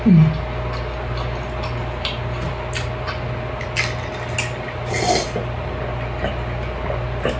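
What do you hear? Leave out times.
Close-miked mouth sounds of eating king crab: scattered lip smacks, finger licking and wet chewing clicks.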